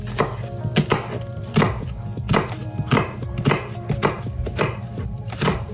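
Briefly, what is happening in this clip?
Kitchen knife chopping a Vidalia onion on a wooden cutting board.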